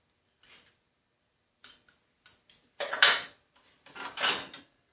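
Workshop handling noise: a few faint clicks, then two louder clattering knocks about three and four and a half seconds in, as the tipped-up riding mower and gear around it are moved.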